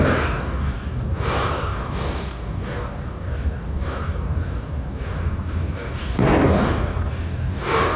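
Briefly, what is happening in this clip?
Heavy rhythmic breathing of a man lifting a 24 kg kettlebell overhead in repeated jerks.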